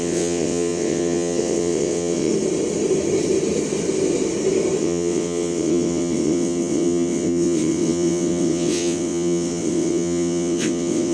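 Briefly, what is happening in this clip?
Blower-fed gas forge burner running: a steady, unbroken rush of flame and air.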